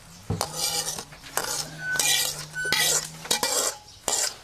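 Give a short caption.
Metal wok clinking and scraping against a ceramic bowl as cooked sauce is poured out of it, with the sauce splashing into the bowl.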